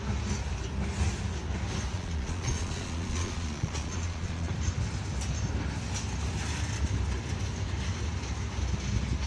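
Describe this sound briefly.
Freight train of open-top hopper cars rolling past close by: a steady rumble of steel wheels on the rails with a running clickety-clack of wheels over rail joints.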